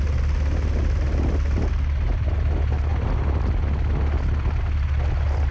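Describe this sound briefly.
Single-engine light aircraft's piston engine and propeller running at low power while taxiing, a loud steady low drone.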